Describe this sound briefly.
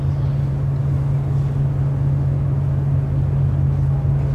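Steady low machinery hum.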